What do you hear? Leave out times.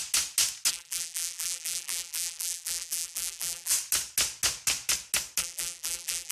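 Metal meat mallet pounding a steak laid between sheets of parchment paper, tenderizing it.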